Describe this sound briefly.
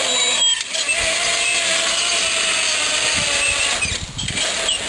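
Electric walk-behind tractor's drive motor and gearing whining as it drives and pushes dirt with its front loader. The whine wavers in pitch and breaks off briefly several times.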